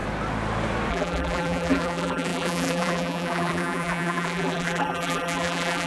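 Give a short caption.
Steady road traffic.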